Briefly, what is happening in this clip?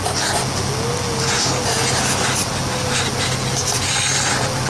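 Footsteps crunching in snow: a handful of short, scratchy crunches over a steady low hum.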